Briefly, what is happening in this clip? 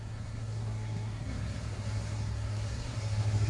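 Diesel freight locomotives passing close by.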